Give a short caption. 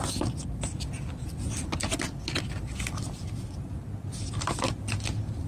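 Cardboard gift box being handled and opened: scattered light clicks, taps and rustles from the lid and paper insert, in small clusters, over a low steady background rumble.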